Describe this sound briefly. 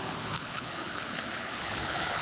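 N-gauge model trains running on plastic-based track: a whirring motor and the rattle of small wheels, with sharp clicks as the wheels cross the rail joints.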